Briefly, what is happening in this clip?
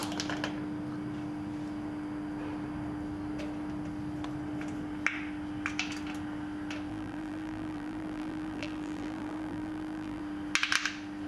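A steady electrical-sounding hum at one pitch.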